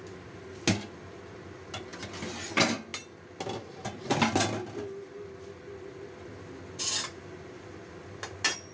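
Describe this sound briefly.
Spatula scraping and knocking against a stainless steel wok as winter melon is stir-fried, in irregular clatters a dozen or so times, over a steady low hum.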